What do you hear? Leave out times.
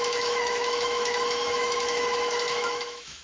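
KitchenAid stand mixer motor whining as it is turned up to medium speed to bring shortbread dough together.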